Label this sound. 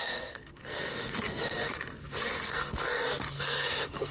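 breathing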